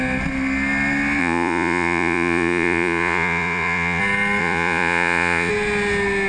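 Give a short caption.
Honda CBR600RR inline-four sport bike engine under way, its revs rising and falling as the throttle opens and closes through a run of bends, with a couple of sharper drops in pitch. Steady wind rush on the microphone runs underneath.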